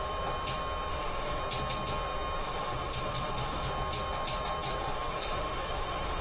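Push buttons on the control panel of a T-8280 infrared preheating plate being clicked over and over to step the temperature setting, in irregular runs of quick clicks. A steady faint high tone runs underneath.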